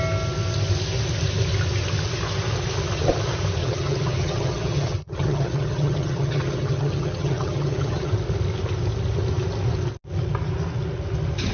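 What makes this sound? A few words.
deep frying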